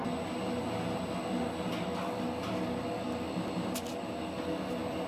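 Electric noodle-making machine running steadily with a motor hum and whine as a sheet of dough is fed through its rollers and cut into noodles, with a sharp tick about three and a half seconds in.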